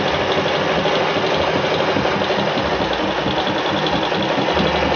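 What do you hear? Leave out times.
Alfa Alfamatic 103-3 sewing machine starting up and running at a steady speed with rapid, even needle strokes. It is stitching a disc-cam decorative pattern.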